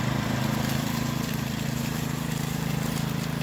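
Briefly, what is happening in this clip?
Cub Cadet CC30H rear-engine riding mower running steadily while mowing and bagging leaves, its engine note holding even.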